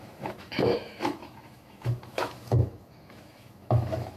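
Knocks and taps from handling a boxed card deck: the cardboard box and cards being picked up, opened and set down, about half a dozen short sharp knocks, the loudest just under a second in and near three seconds.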